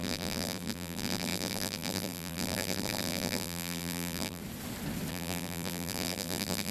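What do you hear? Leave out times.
A metal spoon clicks and scrapes inside a plastic blender cup as blended abalone innards are scooped out, over a steady low hum.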